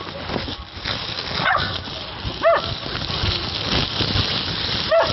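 Puppies whimpering from inside a woven plastic sack: three short high whines that rise and fall, the first two about a second apart and the last near the end, over the rustle of the sack being handled.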